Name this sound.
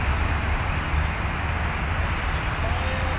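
ambient noise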